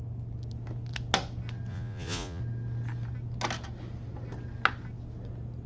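Hand wire stripper clicking and snipping on a small wire a few times, the sharpest snap a little before five seconds in, over a low steady hum.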